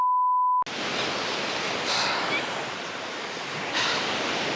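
A censor bleep, one steady beep lasting just under a second, then surf washing on the shore, with two brief louder surges about two and four seconds in.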